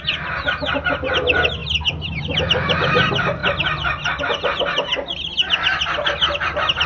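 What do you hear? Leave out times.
Aseel chicks peeping all together: a steady stream of short, high, falling chirps overlapping one another.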